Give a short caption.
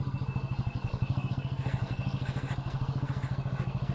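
Royal Enfield Bullet 500's single-cylinder engine running at steady revs while the motorcycle is ridden over a rough dirt track.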